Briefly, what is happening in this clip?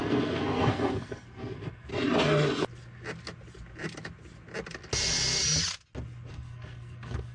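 Knocks and clicks from a wooden panel being positioned and fastened.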